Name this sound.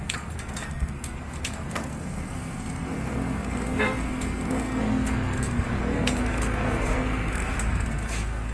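vehicle engine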